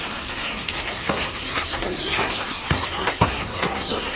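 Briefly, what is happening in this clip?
Chickens clucking steadily in the background.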